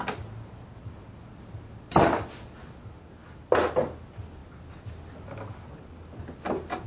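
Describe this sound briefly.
Scattered knocks and clatters of hard objects being handled and set down, about seven in all.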